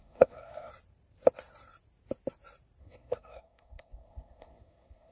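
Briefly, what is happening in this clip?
Cleaver slicing through cooked steak and striking a wooden cutting board.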